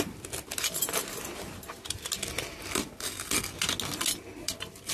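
Snap-off utility knife cutting around the edge of a sandal's platform sole, giving irregular sharp clicks and short scrapes as the blade works through the glue-hardened base.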